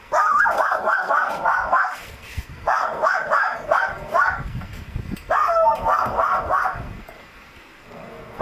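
Lhasa Apso barking in quick, high-pitched yaps, in four bursts of several yaps each at about four a second, the last burst short.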